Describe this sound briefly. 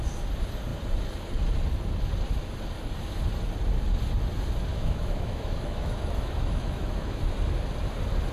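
Boeing 787-9 airliner's jet engines at taxi power: a steady low rumble with a faint whine.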